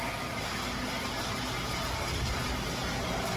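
Steady low machine hum with a droning tone, running through the garage, and a brief low bump about two seconds in.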